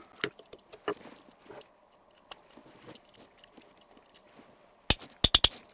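Small metal parts being handled: light clicks and rustles from a carbide cutter insert and the NeoPlane cutting disc. Near the end comes a sharp click, then a quick run of four clicks as a T-handle torque key engages the disc's insert screw.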